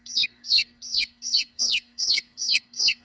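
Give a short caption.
Domestic chicks peeping.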